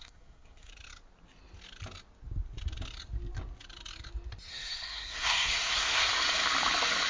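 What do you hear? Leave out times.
Peeler and knife scraping and cutting the skin of a raw potato in short, irregular strokes.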